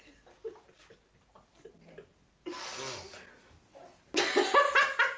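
A woman's vocal reactions: a sharp, noisy breath at the start and a breathy sigh about two and a half seconds in, then loud, rapidly pulsing laughter for the last second and a half.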